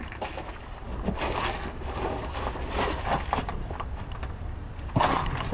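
Footsteps crunching and scuffing over debris with rustling of clothing and camera handling: several short noisy scrapes, the loudest about five seconds in.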